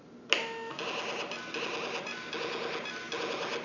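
DYMO LabelWriter 450 thermal label printer printing a run of four barcode labels. A sharp click about half a second in is followed by the steady, stuttering whir of the printer feeding the labels through.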